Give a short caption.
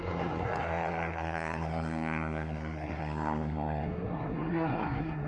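Aerobatic biplane's piston engine and propeller running hard overhead, a steady buzzing drone.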